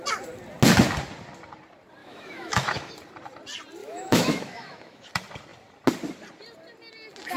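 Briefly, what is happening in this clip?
Aerial fireworks bursting.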